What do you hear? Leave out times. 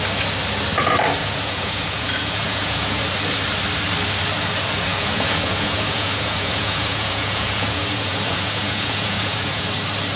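Beef strips and sliced red onions sizzling steadily in a hot frying pan while being stirred with a spatula.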